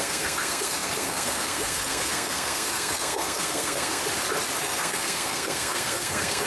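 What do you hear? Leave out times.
Steady rain falling on leafy foliage: an even hiss dotted with many small, sharp drop hits.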